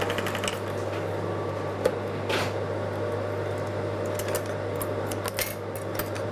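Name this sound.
sewing machine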